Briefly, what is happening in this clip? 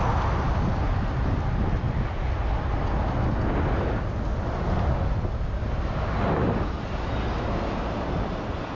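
Rushing wind on the camera and road and traffic noise as an electric bike rides through city streets among cars. The low rumble is steady.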